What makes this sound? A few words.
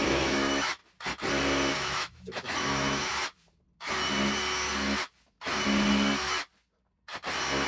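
hammer drill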